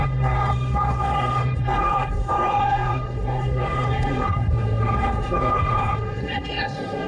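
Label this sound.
car horn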